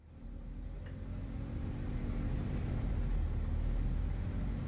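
Scania K280UB bus's 9-litre five-cylinder diesel engine running, heard from inside the passenger saloon: a steady low drone that fades in and grows gradually louder over the first few seconds.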